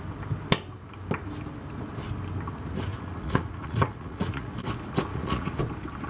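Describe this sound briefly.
Chef's knife chopping bean sprouts on a wooden cutting board: irregular knocks of the blade on the board over a steady low hum.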